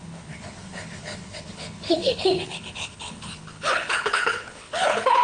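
A toddler laughing hard in high-pitched bursts from about three and a half seconds in, after a short vocal sound about one and a half seconds in.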